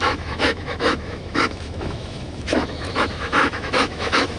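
A dog panting hard and close up, about two to three quick breaths a second, with a pause of about a second partway through. A single sharp tap comes near the end.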